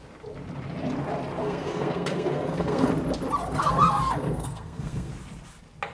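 Vertical sliding chalkboard panels being pushed along their tracks: a rolling rumble that builds up about a second in, is loudest around four seconds in with a few squeaks, and dies away near the end.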